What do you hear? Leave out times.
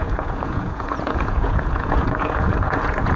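Mountain bike rolling along a gravel path: tyre noise on the loose grit with many small scattered clicks and rattles, over a low wind rumble on the microphone.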